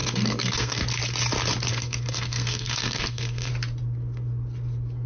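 Foil wrapper of a Panini Select football card pack being torn open and crinkled, a dense crackling that stops about four seconds in, over a steady low hum.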